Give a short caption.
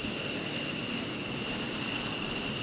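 F-15E Strike Eagle jet engines running at idle: a steady rush with a high whine of several held tones.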